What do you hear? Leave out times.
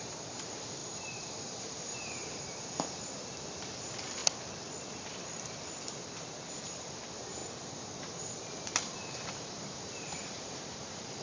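Tropical forest ambience: a steady high insect drone, with two pairs of short falling chirps and a few sharp clicks or snaps spread through it.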